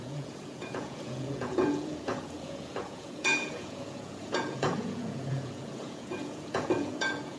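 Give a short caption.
A wooden spatula stirs chicken pieces in a metal pot, scraping and knocking against the pot's sides. The knocks come at irregular intervals, each with a short ringing clang.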